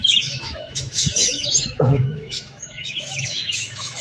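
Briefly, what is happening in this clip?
A group of budgerigars chattering.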